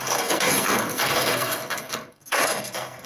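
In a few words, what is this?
plastic sheet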